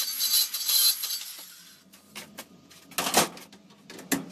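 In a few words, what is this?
circular saw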